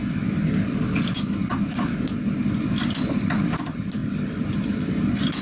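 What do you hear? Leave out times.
A latch tool and metal knitting-machine needles clicking as stitches are bound off by hand on a single-bed knitting machine: irregular light metallic clicks, some close together, over a faint steady low hum.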